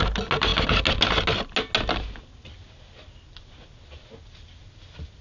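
Hard plastic Littlest Pet Shop toy figure clicking and clattering quickly against a wooden tabletop as it is handled. The taps stop abruptly about two seconds in, leaving only faint room hiss.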